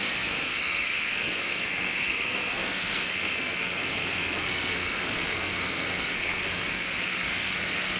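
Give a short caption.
Electric motor and propeller of a Slow Stick RC plane in flight, heard from a keychain camera on the airframe: a steady high whine that drifts slightly in pitch over loud rushing air noise.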